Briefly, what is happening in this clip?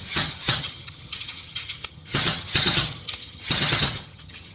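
A rifle firing short bursts of rapid automatic fire, about a dozen bursts with short pauses between them.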